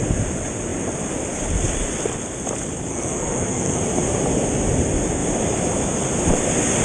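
Surf washing in and out, with wind noise on the microphone and one sharp knock about six and a half seconds in.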